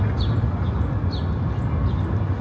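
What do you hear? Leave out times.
Small birds chirping, many short repeated chirps, over a steady low rumble of city traffic.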